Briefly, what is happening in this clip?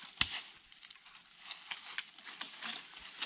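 Dry leaf litter crunching and rustling as a person works by hand and moves about in it.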